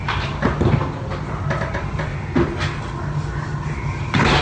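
Off-camera kitchen handling sounds: a few short knocks and clatters, the loudest a sharp knock near the end, over a steady low hum.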